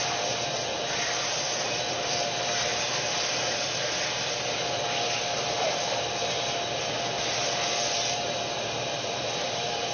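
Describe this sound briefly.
Shop vacuum running steadily, its hose sucking along the door opening's sill and flange where the old door seal was pulled off. A steady rush of air with a faint whine whose pitch wavers slightly.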